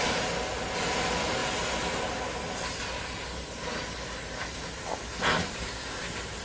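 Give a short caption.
Gas torch flame hissing steadily as it heats a rust-seized torsion bar key.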